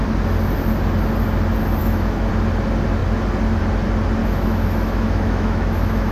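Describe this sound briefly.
Caltrain diesel locomotive running steadily while the train stands at the platform: a loud, even engine hum with a rumble of noise over it.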